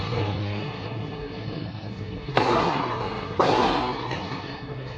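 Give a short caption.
A tennis racket hitting a ball on a serve: a loud, sudden pop that rings out briefly.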